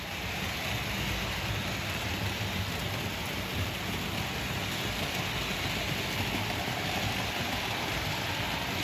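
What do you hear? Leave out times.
Märklin model trains running on the layout's track.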